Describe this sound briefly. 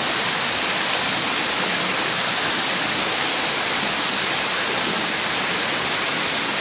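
A steady, even rushing noise with a faint, thin, high whine on top. No separate scraping strokes stand out.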